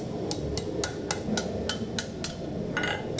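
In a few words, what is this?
hammer on anvil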